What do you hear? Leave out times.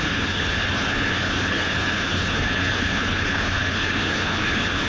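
Rotax 912 iS Sport four-cylinder engine and propeller of an F6 Hydran light seaplane droning steadily in flight, heard inside the cockpit.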